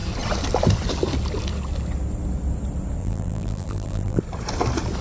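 A hooked largemouth bass being reeled in on a baitcasting rod and reel, splashing and swirling at the surface, heard as a few short sharp splashes and clicks over a steady low rumble.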